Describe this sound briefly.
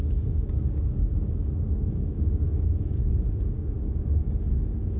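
Steady low rumble of a car's engine and tyres on a snowy road, heard from inside the cabin.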